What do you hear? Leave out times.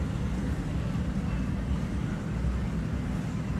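Street traffic.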